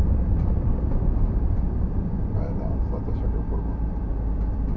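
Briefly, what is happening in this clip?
Steady low road and engine rumble inside a moving car's cabin.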